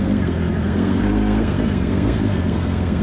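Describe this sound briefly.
Dirt bike engine running under riding load.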